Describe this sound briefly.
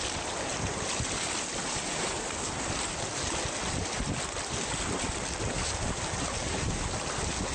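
White water rushing around an open canoe running a small river rapid, with the paddle splashing at each stroke and spray thrown up. Wind buffets the microphone over it.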